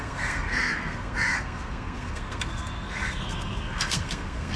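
Crows cawing several times over a steady low rumble, with a few sharp clicks near the end.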